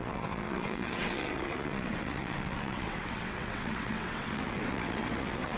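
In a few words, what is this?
traffic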